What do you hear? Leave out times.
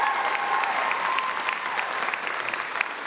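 Audience applauding with many hands clapping steadily.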